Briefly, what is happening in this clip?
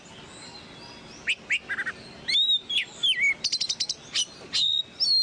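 Oriental magpie-robin (kacer) singing hard: a long, loud run of varied whistled phrases with notes sliding up and down, broken by fast rattling trills and clicks, with a few brief lulls.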